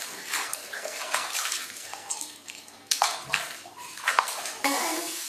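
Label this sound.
shower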